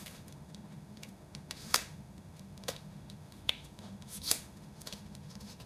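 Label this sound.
packaging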